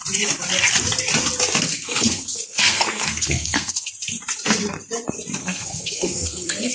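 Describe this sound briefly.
Goats moving and feeding in a pen, with scattered knocks and rustling.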